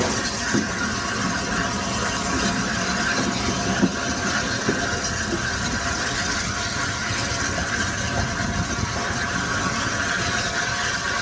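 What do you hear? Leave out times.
LNER Peppercorn A1 Pacific steam locomotive, a three-cylinder engine, working a passenger train slowly past, with a steady hiss of escaping steam and the rumble of the train.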